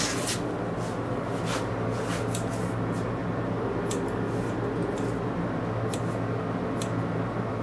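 Steady low electrical hum, with a few scattered light clicks and rustles from handling.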